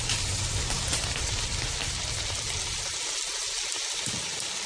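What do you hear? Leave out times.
Breaded chicken deep-frying in hot sunflower oil in an iron wok: a steady sizzle with sharp crackling pops.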